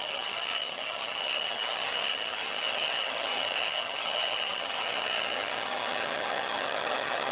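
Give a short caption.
Belt-driven lathe taking a boring cut through a cast-iron steam engine casting with a boring bar.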